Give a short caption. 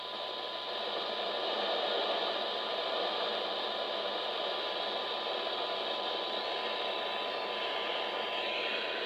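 A Midland M5 FM CB radio's speaker plays a steady 1 kHz test tone from a signal generator, over receiver hiss.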